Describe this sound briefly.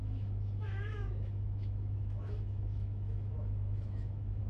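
A steady low hum.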